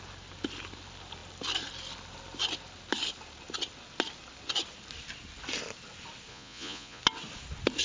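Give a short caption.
Metal ladle scraping and stirring wheat flour around a black wok, with repeated irregular scrapes over the steady sizzle of the flour frying in hot oil and ginger-garlic paste. The flour is being roasted in the oil to brown it.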